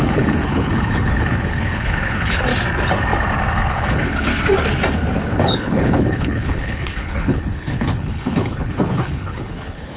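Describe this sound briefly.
Wind buffeting the microphone, a steady low rumble, with occasional clicks and knocks from handling.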